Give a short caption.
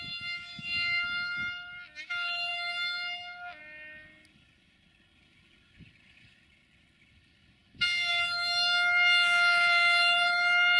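LDE2100 (class 060-DA) diesel-electric locomotive with its Sulzer diesel engine, sounding its single-note horn as it approaches: two blasts.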